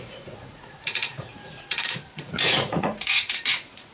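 Ratcheting PEX crimp tool clicking in several short runs of rapid clicks as its handles are squeezed shut, crimping a fitting onto red PEX water line.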